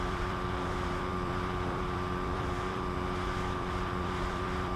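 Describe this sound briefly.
Suzuki motorcycle engine, fitted with a Koso 30 mm flat-slide carburetor, running flat out at high speed, its note holding one steady pitch, over a loud rush of wind.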